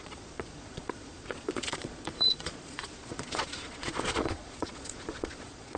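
A printed heat-transfer sheet being handled and its paper backing peeled off: scattered crackles and rustles of stiff paper. A short high beep sounds about two seconds in.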